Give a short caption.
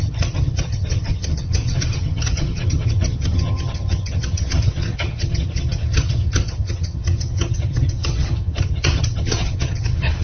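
Dog-grooming shears snipping repeatedly through the hair of a dog's muzzle, a long run of quick small clicks, over a low steady hum.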